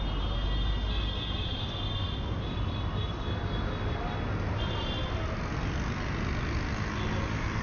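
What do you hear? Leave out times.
Busy city street traffic heard from above: a steady mix of engines and tyres with frequent short vehicle horn toots.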